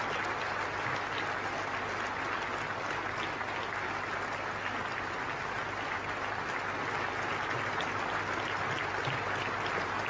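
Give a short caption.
Large audience applauding steadily, a dense, even clatter of many hands that holds at one level throughout.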